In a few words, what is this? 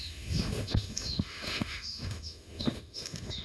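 bird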